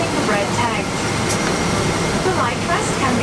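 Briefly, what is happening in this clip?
Airliner cabin sound: background passenger chatter over the steady low hum of the cabin.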